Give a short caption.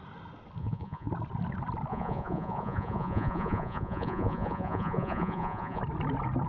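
Muffled underwater rushing and bubbling picked up by a camera in a waterproof housing.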